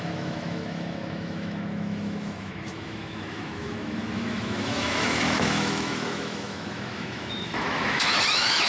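Sonalika DI 730 II two-cylinder diesel tractor engine idling steadily, swelling a little about four and a half seconds in. A burst of noise comes near the end.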